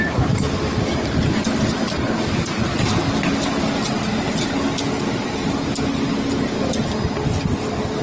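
Station platform beside a standing passenger train: a low steady hum from the train, footsteps and small clicks and jangles as passengers get off, with faint voices.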